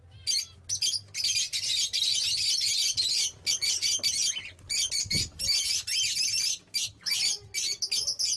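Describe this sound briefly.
Lovebird chattering in a rapid, high-pitched stream of squeaky twitters.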